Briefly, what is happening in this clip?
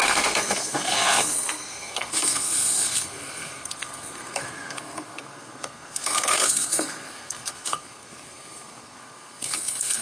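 Smart car's rear-mounted three-cylinder engine idling just after an oil change, with lifter knock that is put down to the fresh oil not yet reaching the lifters.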